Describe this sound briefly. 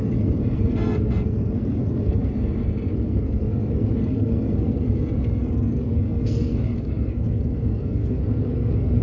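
Steady rumble of an RM-2 air-conditioned coach driving on the road, engine and road noise together, with short horn toots several times.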